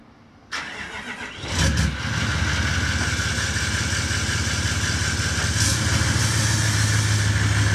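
Toyota Landcruiser 79 Series engine cranking for about a second, catching with a loud burst a little over one and a half seconds in, then running steadily.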